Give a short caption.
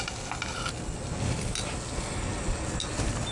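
Ham steak sizzling faintly on a hot charcoal kettle grill grate, with a few light clicks of metal tongs against the grate.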